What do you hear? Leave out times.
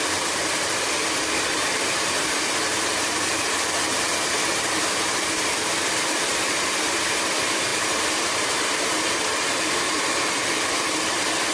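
Stone bead fine milling machine running, a steady, even whirring noise.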